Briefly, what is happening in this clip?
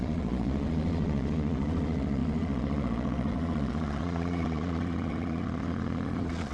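Motorcycle engine running steadily at road speed, heard up close from the bike itself, with wind rushing and buffeting over the microphone.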